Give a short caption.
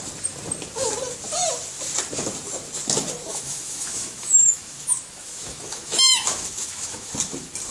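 A litter of puppies play-fighting.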